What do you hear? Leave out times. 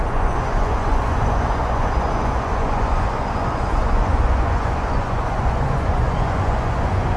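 Steady city street ambience: a continuous rumble and hiss of passing traffic, at an even level throughout.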